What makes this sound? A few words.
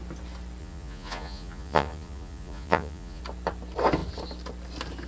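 circuit board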